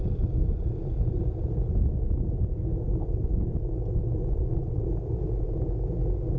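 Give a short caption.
Wind buffeting a bicycle-mounted camera's microphone while riding.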